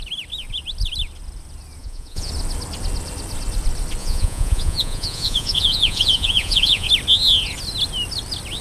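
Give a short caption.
Songbirds singing in a spring dawn chorus.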